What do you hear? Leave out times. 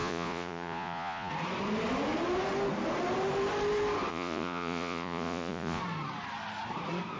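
LS V8-swapped E46 BMW 3 Series drifting: the engine revs rise and fall again and again as the rear tyres squeal and skid sideways.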